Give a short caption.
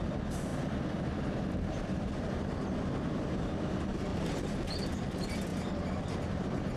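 Steady drone of a 2002 Blue Bird CS transit bus heard from inside the cabin while cruising at highway speed: its Cummins ISC diesel engine and Allison automatic transmission humming evenly under road and tyre noise.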